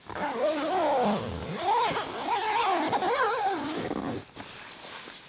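A loud, wavering animal-like howl lasting about four seconds, its pitch rising and falling over and over before it breaks off near the end.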